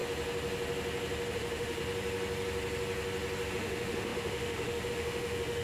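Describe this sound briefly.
Fuel dispenser pump humming steadily during refuelling, a constant pitched drone over a low rumble and a faint hiss.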